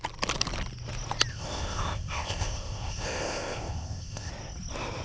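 Grass rustling and swishing as a hooked snakehead is dragged and thrashes through it, in uneven surges, with a few sharp clicks about half a second in.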